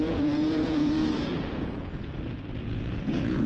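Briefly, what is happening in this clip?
A 450-class motocross bike's engine, recorded on board while racing. It revs up and falls back again and again as the rider accelerates, shifts and rolls off for jumps and turns.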